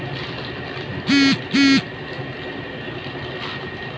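A horn honks twice in quick succession, about one and a half seconds in: two short, equal blasts on one steady pitch, each with a brief upward swoop at its start.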